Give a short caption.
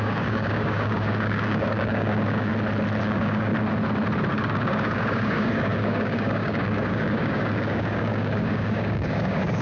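Large helicopter hovering low, its rotor and engines making a steady, loud drone with a constant low hum.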